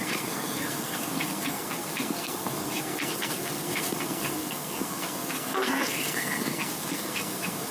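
A cat and a miniature Yorkshire Terrier play-fighting on a lawn: mostly quiet with a few faint ticks, then one short animal cry in two quick pulses about five and a half seconds in.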